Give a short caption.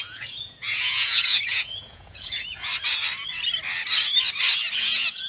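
A flock of rainbow lorikeets screeching and chattering nonstop, many high-pitched calls overlapping.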